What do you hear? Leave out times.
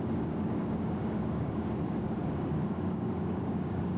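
Scania N113DRB double-decker bus's diesel engine running steadily under way, with a constant mechanical drone and hum.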